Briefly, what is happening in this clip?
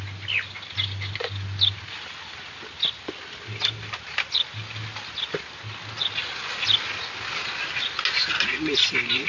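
A metal spoon clinks and scrapes against metal cooking pots and a plate as rice and stew are dished out.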